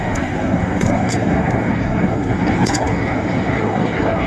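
A single sharp rifle shot about three seconds in, over a steady low engine drone.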